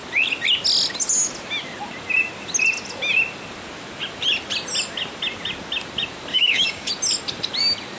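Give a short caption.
A flock of house sparrows chirping: short chirps, often in quick runs of several, coming in bunches with brief pauses.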